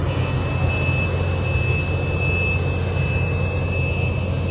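Case CX220 hydraulic excavator's diesel engine running steadily. A thin, steady high-pitched whine comes in shortly after the start.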